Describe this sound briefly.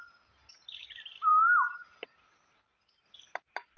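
Stone striking green bamboo stakes to drive them into the soil.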